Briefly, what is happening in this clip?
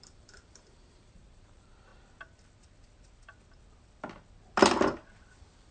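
Compressed-air blow gun blowing cast-iron chips out of freshly tapped holes.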